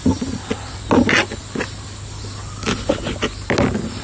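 Food and plate handling on a table: a few short taps and rustles as sandwich pieces of bread and salad are moved by hand, with the loudest knock near the end.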